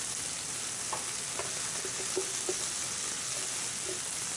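Vegetables sizzling as they sauté in a frying pan, a steady hiss, while a spatula stirs them, with a few light knocks against the pan.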